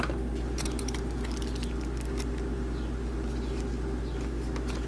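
Small screwdriver driving a screw into the sheet-metal frame of a car CD changer mechanism: a sharp click near the start, then faint scattered ticks, over a steady low hum.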